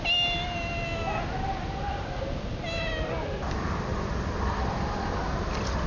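Calico cat meowing twice: one long, steady meow of about a second, then a shorter one about three seconds in. It is a hungry cat crying for food.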